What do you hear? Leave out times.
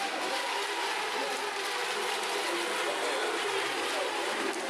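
Several ECO MINI class electric RC racing boats running together. Their motors whine at overlapping pitches that keep shifting, over a steady hiss.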